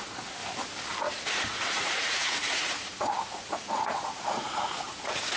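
Kitchen paper rustling and crinkling as it is pushed and pressed into a small metal can stove, with a few light taps and knocks. Faint throughout.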